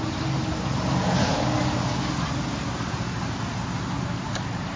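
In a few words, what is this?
engine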